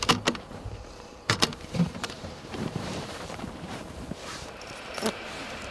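Sharp clicks and knocks from gloved hands working the metal latches of a plastic instrument enclosure and handling its cables. Two come close together near the start, another at about a second and a half, and one near the end, over a steady low rumble.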